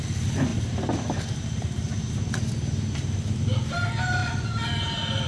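A rooster crows once, a drawn-out call near the end, over a steady low rumble.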